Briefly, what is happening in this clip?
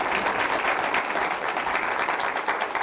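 Audience applauding.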